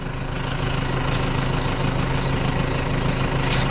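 New Holland 4040F vineyard tractor's diesel engine idling steadily close by.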